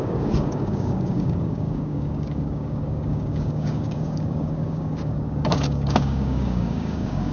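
Porsche 911 Carrera T's twin-turbo flat-six running while driving, heard from inside the cabin. Its note holds steady, then drops lower near the end, with a couple of short clicks just before the drop.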